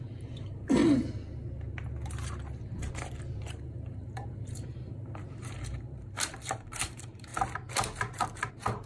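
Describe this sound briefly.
Dry güllaç starch-wafer sheets crinkling and crackling as they are laid and pressed into a metal tray, with milk ladled over them. Three louder knocks of a utensil against the metal tray are spread through.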